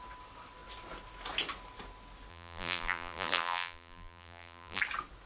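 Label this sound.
footsteps in water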